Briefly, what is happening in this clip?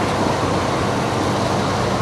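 Fire truck running its pump while a hose pours water onto pavement: a steady rushing noise that holds evenly throughout, with a crowd chattering.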